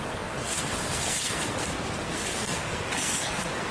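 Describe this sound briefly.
Bags being handled and crinkled, in irregular short rustling bursts over a steady background hiss.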